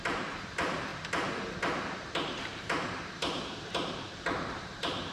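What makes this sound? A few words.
knocking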